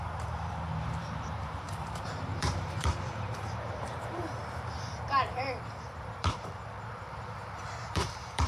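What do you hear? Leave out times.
Basketball bouncing on a concrete driveway.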